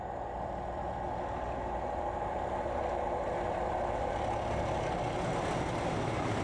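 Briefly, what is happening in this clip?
Class 37 diesel locomotive with its English Electric V12 engine hauling a track maintenance machine past at close range.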